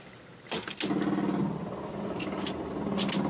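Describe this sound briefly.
Car keys jangling and clicking in the ignition of a Mercury pace car that has sat unused for about seven months.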